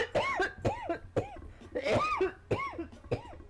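A woman laughing hard at her own joke: a run of short, high-pitched, squeaky laughs, about two a second, with a brief break in the middle.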